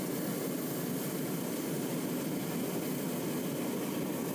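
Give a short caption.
Hot air balloon's propane burner firing.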